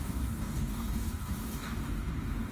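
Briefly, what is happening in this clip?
eM1000 robotic lawn mower driving across grass.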